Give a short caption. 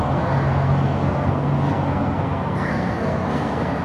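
Steady low road-traffic noise.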